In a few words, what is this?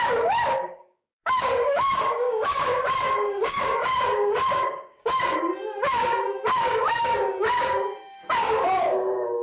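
dog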